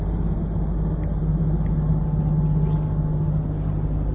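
Steady low hum of a boat motor over wind and water noise, with a few faint ticks.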